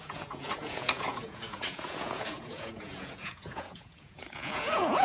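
Fabric changing bag rustling and rubbing as hands work inside it, with a sharp click about a second in and a louder rustle near the end.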